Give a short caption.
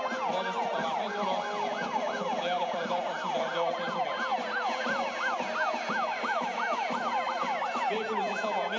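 Several fire brigade vehicle sirens sounding together as the vehicles drive past.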